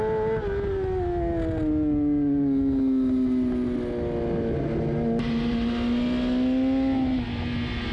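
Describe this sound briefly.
BMW S1000RR's inline-four engine ridden hard around a race track, its revs climbing and falling several times with quick steps at gear changes. Wind rushes past throughout.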